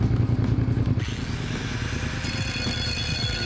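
A motorcycle engine running, driving the spinning rear wheel. About a second in, an angle grinder starts grinding the turning rear sprocket to narrow it for a 520 chain, and its steady high whine and hiss carry on over the engine.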